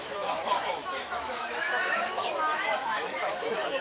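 Background chatter: several people talking at once, no single voice standing out.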